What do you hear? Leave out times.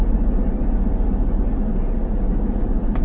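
Steady low cabin hum inside a parked 2024 Toyota Tundra.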